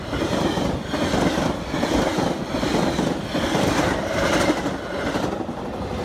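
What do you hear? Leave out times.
Empty intermodal freight train rolling past a grade crossing.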